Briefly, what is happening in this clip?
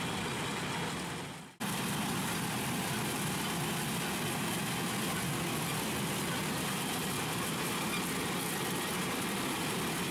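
Kubota DC-105X combine harvester running while it harvests rice: a steady mix of engine and threshing-machinery noise.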